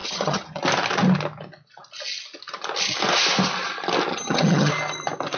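Dry sushi rice grains rattling and pattering as they are scooped and poured into a measuring cup and colander, in several short irregular pours.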